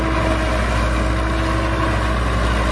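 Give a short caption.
IMT 558 tractor's diesel engine running steadily under load, driving a SIP SK 80 forage harvester as it chops maize into silage, with a dense hiss over the engine.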